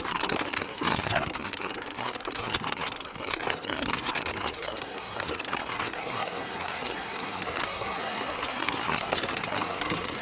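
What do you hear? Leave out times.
Bicycle rolling over a rough dirt path strewn with stones: tyres crunching on gravel and the bike rattling over the bumps, a dense crackle with irregular knocks.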